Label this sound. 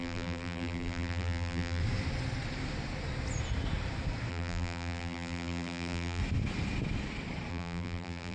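car door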